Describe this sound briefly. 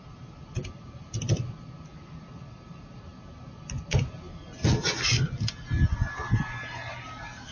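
Computer keyboard keys clicking in short, irregular clusters as a serial number is typed in.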